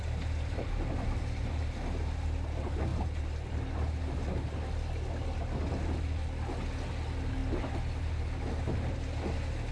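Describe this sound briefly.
Small boat's engine running steadily with wind and water noise.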